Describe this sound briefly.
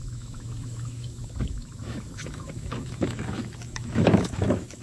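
Handling noise from fishing in a kayak: scattered clicks and ticks of rod and reel over a steady low hum.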